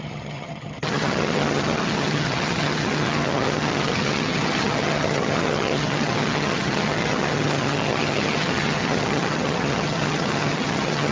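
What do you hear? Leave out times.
Mascletà firecrackers going off in a dense barrage, the bangs packed so tightly they merge into one continuous, extremely loud rattle.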